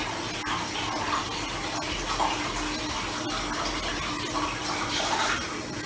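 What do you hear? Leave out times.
Water running steadily from a tap into a bathroom washbasin, with small splashes and knocks as hands rinse and wipe in the basin, over a faint steady hum.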